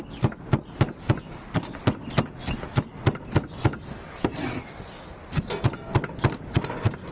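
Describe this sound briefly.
Cleaver chopping onion and bell peppers on a wooden cutting board.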